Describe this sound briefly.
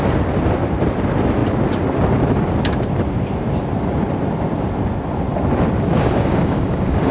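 Vehicle driving on a dirt forest road: a steady rumble of tyres and engine on the unpaved surface.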